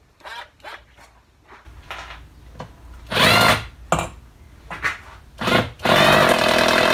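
Cordless impact driver on a screw in a BSA A70L engine casing, after a few light handling clicks: several short bursts of its motor and hammer from about three and a half seconds in, then a longer run of about a second and a half near the end, working the screw loose.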